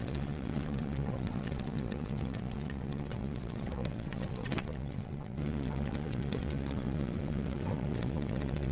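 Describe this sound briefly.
Interior noise of a vehicle driving on a rough dirt road: a steady low rumble of engine and tyres on gravel, with occasional knocks from the bumpy surface.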